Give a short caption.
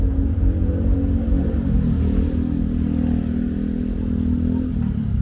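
A motor vehicle's engine running loudly.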